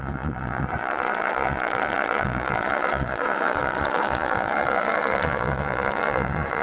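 Battery-powered Accucraft K27 model steam locomotive and its train running along garden railway track, wheels rumbling and clattering on the rails. It grows louder about half a second in as it comes towards the camera, then runs on steadily.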